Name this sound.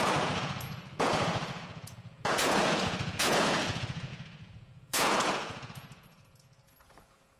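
pistol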